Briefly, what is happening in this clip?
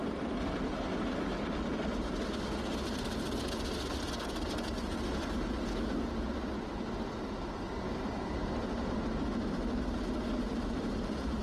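Automatic gas-station car wash machine working over the car, heard from inside the car as a steady, loud mechanical rushing noise.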